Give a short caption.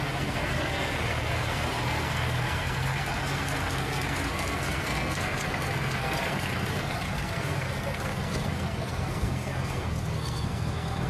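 Engines of military off-road vehicles, a UAZ van and a UAZ jeep, running steadily as they drive slowly past on a dirt track, with people talking indistinctly.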